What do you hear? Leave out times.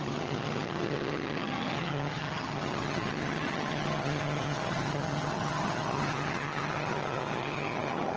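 Motor vehicles passing on a nearby road over a steady traffic background.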